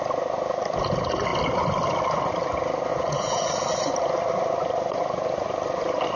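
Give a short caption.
A scuba diver breathing through a regulator underwater.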